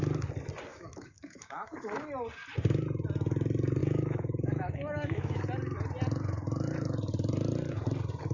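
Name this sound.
motorcycle engine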